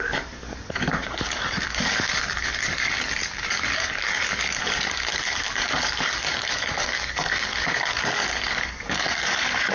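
Dog chewing on a phone: a dense, crackling crunch full of small clicks. It breaks off briefly near the end, then comes a louder crunch.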